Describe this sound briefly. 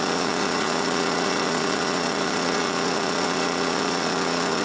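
Predator 2000-watt inverter generator's single-cylinder four-stroke engine running steadily under a microwave load.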